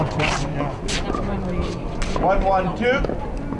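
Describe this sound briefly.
Pickleball paddles striking the hard plastic ball: many sharp pops at irregular intervals, from this and neighbouring courts, over indistinct voices.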